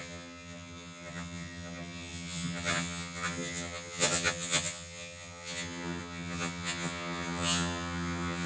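A car driving slowly, heard from inside the cabin: a low steady engine hum with scattered clicks and knocks.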